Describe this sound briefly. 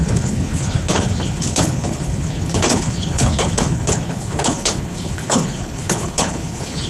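Rain falling during a thunderstorm.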